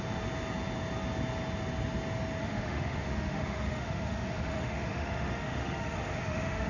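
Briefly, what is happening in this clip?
Turbine noise of a Boeing 777 during pushback: a loud, steady low rumble with a steady whine over it.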